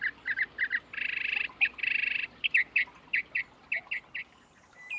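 Wildlife chirping: a quick run of short chirps, several a second, broken by two buzzy trills about one and two seconds in. The calls stop a little before the end.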